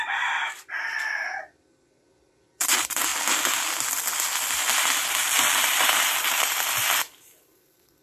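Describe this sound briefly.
Stick-welding arc: a few short crackling strikes as the electrode is touched to a metal pipe.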